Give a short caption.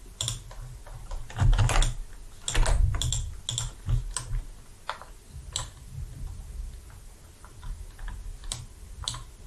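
Irregular clicks and taps of a computer keyboard and mouse, a few at a time with short pauses between.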